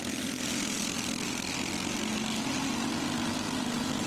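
Go-kart engines buzzing steadily as a pack of karts races by, a continuous engine drone with no break.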